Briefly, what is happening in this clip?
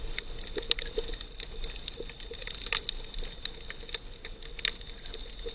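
Underwater sound picked up by an action camera sealed in its waterproof housing: a muffled water hiss with scattered sharp clicks and crackles, and a few louder knocks.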